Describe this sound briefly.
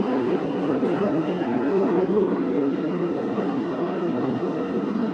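R160A-1 subway train pulling out of an underground station.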